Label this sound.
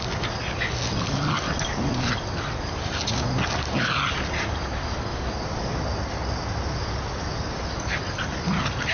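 dog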